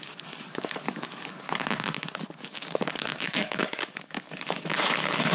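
A clear plastic document pouch being peeled and crumpled off a padded paper mailer: crinkling and crackling in bursts, busiest about one and a half seconds in, again a second later and near the end.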